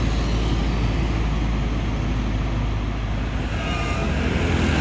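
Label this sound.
excavator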